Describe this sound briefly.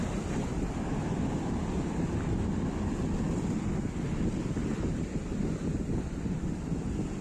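Sea surf breaking on a rocky shore with wind buffeting the microphone: a steady, loud rushing noise with a few brief louder surges.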